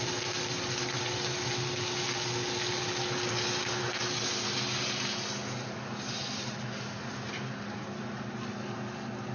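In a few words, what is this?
frying bacon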